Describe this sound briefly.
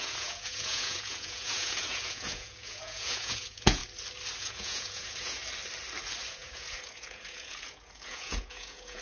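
Clear plastic pillow packaging crinkling and rustling as it is handled.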